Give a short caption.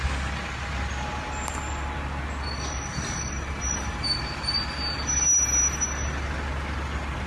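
Steady low rumble of bus engines idling.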